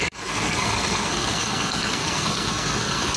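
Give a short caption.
Diesel engine of a MAN dump truck running at idle, steady throughout.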